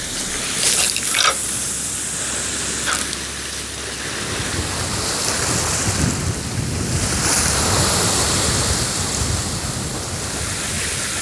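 Sea surf washing against a rocky shore, with wind on the microphone; a few brief sharp noises about half a second in and again near two and a half seconds in.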